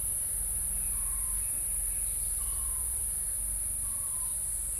北投區桃源里, Taipei City - Morning in the park
Morning in the park, Sony PCM D50 + Soundman OKM II
台北市 (Taipei City), 中華民國, 22 June 2012